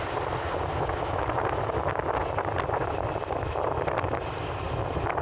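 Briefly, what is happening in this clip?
Steady road and wind noise of a car driving at speed, heard from inside the cabin.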